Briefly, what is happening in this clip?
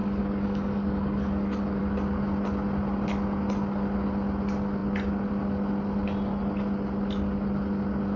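A steady low machine hum, with scattered faint clicks and crunches of someone eating crispy fried chicken skin and rice by hand.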